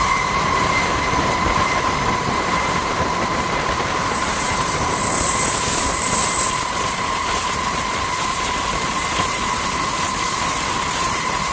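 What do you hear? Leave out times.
N700-series Shinkansen bullet trains passing at speed, with a steady high-pitched whine over a rushing noise.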